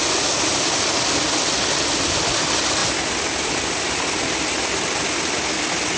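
Water rushing steadily over rocks at a small forest waterfall and stream, an even, continuous splashing rush.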